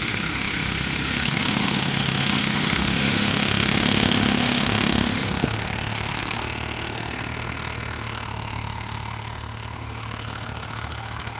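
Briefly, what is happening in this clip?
A motor engine running steadily.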